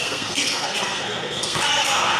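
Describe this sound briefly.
Basketball game sounds in a large gym: several indistinct voices of players and onlookers calling out over one another, with a basketball bouncing on the hardwood court.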